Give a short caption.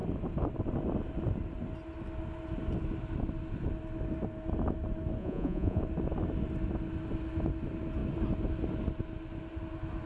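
Boeing 777-200ER's Pratt & Whitney PW4000-series turbofans running at idle while the airliner taxis, giving a steady low rumble with a steady whine on top.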